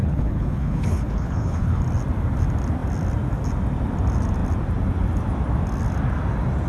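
Spinning reel being cranked in short spurts while a small hooked trout is reeled in, giving rapid high clicking bursts about twice a second, after a single sharp click a little over half a second in. Wind rumbles low on the microphone.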